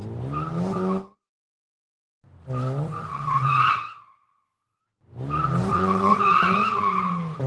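Car engine revving with tyres squealing, in three separate bursts of one to three seconds each, cut off abruptly with silence between them.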